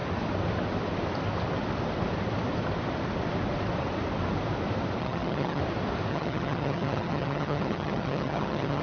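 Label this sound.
stream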